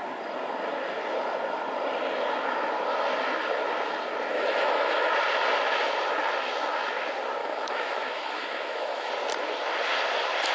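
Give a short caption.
Bombardier Dash 8 Q400's Pratt & Whitney PW150A turboprop engines and propellers running as the airliner rolls along the runway after landing.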